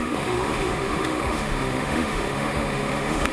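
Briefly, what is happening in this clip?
150 cc pit bike engine revving up and down as the bike is ridden hard along a dirt track, its pitch rising and falling repeatedly with the throttle.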